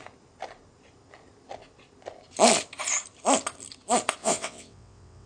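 Cornstarch powder being poured and handled: a few faint taps, then a run of about five loud, squeaky crunches a little over two seconds in.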